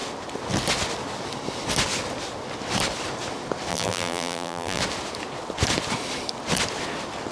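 Solognac Sika 100 stainless knife shaving green maple in cross-chest lever cuts, each stroke a short, sharp cut into the wood, about one a second.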